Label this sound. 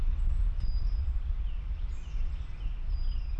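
songbird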